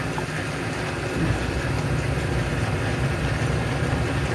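A motor idling steadily: a low, even rumble without pauses.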